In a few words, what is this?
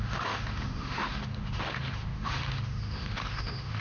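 footsteps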